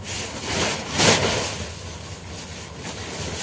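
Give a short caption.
Sheets of paper rustling and creasing as they are handled and folded by hand, in irregular strokes with a few louder rustles.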